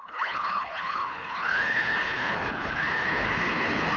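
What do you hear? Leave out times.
Electric motor and drivetrain of a radio-controlled buggy whining as it drives, the pitch rising as it speeds up and falling as it slows, several times over, with tyre and gear noise underneath.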